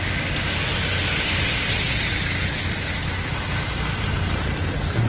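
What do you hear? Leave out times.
A car on a wet, slushy street: steady road and tyre noise over a low engine rumble, the hiss swelling and fading several times.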